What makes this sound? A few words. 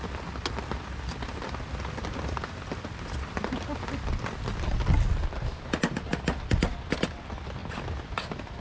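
gas stove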